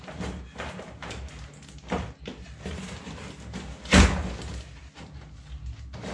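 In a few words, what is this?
drill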